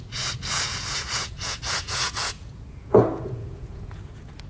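Aerosol solvent can spraying onto a rag in a quick series of short hisses, then one sharp knock about three seconds in as the can is set down on the bench. Faint rubbing follows as the rag wipes residue off the engine's intake port.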